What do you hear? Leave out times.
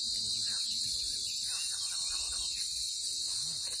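A steady, high-pitched insect chorus, with faint scattered rustles and knocks beneath it.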